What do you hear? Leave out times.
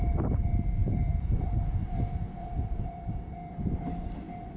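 A Nishitetsu electric commuter train approaches and pulls in along the platform.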